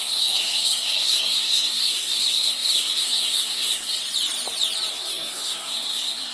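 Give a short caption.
A large flock of young joper chicks peeping together: a dense, continuous chorus of high, short, falling cheeps.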